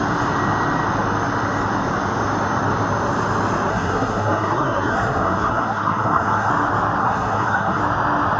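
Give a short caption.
Boeing 747 Dreamlifter's turbofan engines running at low power as the aircraft taxis slowly: a steady rushing jet noise with a constant low hum under it.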